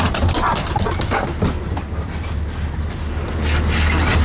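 Dogs playing and running about, with a handful of sharp clicks and taps in the first two seconds over a low steady rumble.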